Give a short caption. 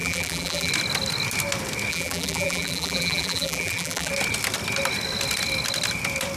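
Wood fire crackling with frequent sharp pops, over a looped night-forest soundscape of evenly repeating chirps.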